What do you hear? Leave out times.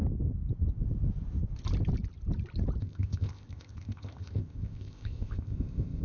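Wind buffeting the microphone outdoors, a loud, steady low rumble, with frequent short rustles and clicks from hands handling fishing line, tackle and a jacket.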